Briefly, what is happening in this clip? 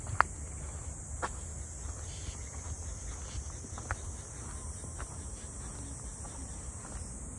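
Crickets trilling steadily and high, over a low rumble. A few sharp clicks come through.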